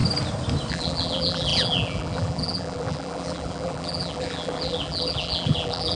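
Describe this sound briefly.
Small birds chirping: short high notes and quick down-slurred twitters repeating throughout.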